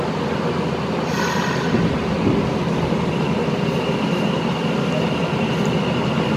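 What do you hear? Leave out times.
Nagoya Municipal Subway 6000 series train running between stations, heard from inside the car: a steady rumble of wheels on rail.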